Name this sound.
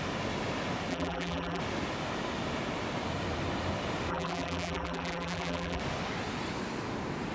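waterfall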